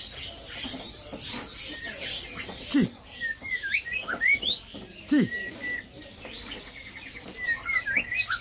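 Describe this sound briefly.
Caged songbirds chirping and whistling in short, scattered calls.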